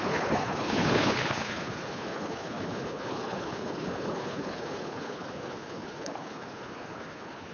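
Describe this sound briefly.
Ocean surf breaking against a rock ledge.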